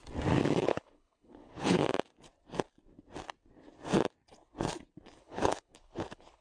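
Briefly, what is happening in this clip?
A person biting and chewing frosty white ice: a run of crisp crunches.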